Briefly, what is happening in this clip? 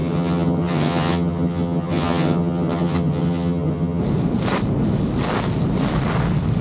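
Wind rushing and buffeting over the camera microphone in a BASE jump's freefall.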